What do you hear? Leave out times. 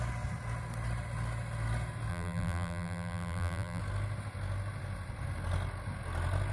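MTZ (Belarus) tractor's diesel engine running steadily while it pulls a fertiliser spreader across the field.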